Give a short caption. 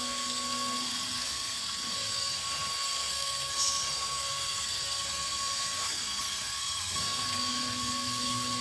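CNC wood lathe running and working a wooden blank: a steady high motor whine over a hiss of wood being machined.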